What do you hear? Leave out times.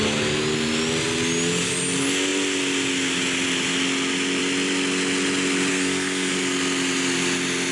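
International Harvester 1066 pulling tractor's turbocharged diesel engine running flat out under load with a steady high pitch.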